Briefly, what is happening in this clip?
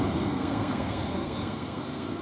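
Freight train running past on the rails and receding, the noise of its wheels and wagons fading steadily away.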